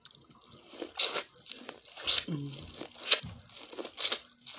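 A person biting kernels off an ear of corn on the cob and chewing: four loud bites about a second apart, with chewing between them.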